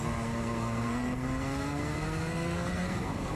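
Two-stroke Rotax kart engine heard from an onboard camera, its revs climbing steadily under acceleration for about three seconds, then dropping away sharply near the end as the throttle comes off.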